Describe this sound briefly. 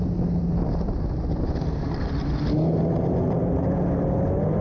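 Snowmobile engine running hard at speed with wind buffeting the microphone.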